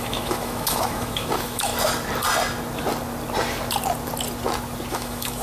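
A person chewing a mouthful of raw mudskipper sashimi close to the microphone: irregular wet smacks and crunches, about two a second.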